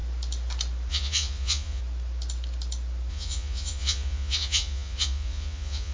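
Computer keyboard keys and mouse buttons clicking at irregular intervals, a few per second, as faces are filled in Blender with the F key. Under them runs a steady low hum.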